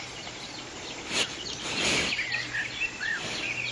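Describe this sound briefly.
Birds chirping and singing throughout over a steady low hum.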